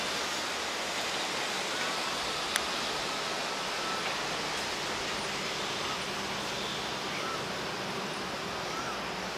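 Steady rush of a river flowing over rocks below, with a single sharp click about two and a half seconds in.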